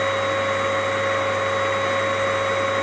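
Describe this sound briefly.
Vacuum cleaner running steadily: an even rush of air with a constant motor whine, barely changing.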